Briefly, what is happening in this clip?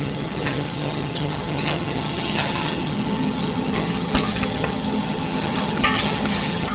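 Metal roasting hooks and skewers clinking and clanking against a stainless-steel bowl and a drum roasting oven as roast char siu pork is unhooked, in short irregular knocks over a steady background hum.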